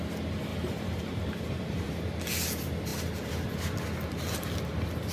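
Hands pressing a fish into a bed of damp coarse sea salt: crunching and scraping of the salt, loudest about two seconds in, then a few softer scrapes. A steady low hum runs underneath.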